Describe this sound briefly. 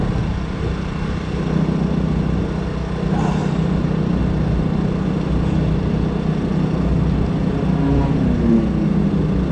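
A steady low motor hum with a constant pitch, like an engine running at idle.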